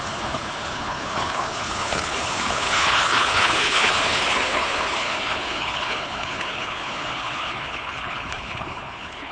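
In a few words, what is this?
wind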